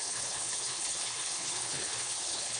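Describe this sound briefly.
Air-conditioner cleaning acid fizzing on an aluminium drinks can, a steady high hiss of bubbling as the acid attacks the metal.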